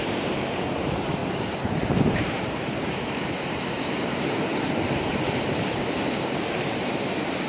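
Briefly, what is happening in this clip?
Churning surf breaking and washing up the sand, a steady rush of waves, with wind on the microphone.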